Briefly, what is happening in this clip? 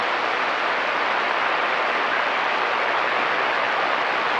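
CB radio receiver putting out steady static on an open channel between transmissions: an even hiss of band noise with no signal coming through.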